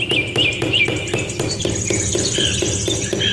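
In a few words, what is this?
tapping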